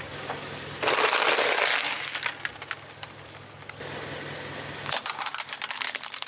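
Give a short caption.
Car tyre rolling over and crushing toys and a snack tube, with the car's engine idling.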